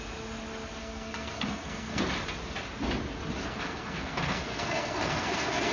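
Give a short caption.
Heavy stationary material-handling crane running with a steady machine hum while its orange-peel grapple lowers a scrapped military vehicle hull into a steel scrap box, the steel hull scraping and knocking against the box walls.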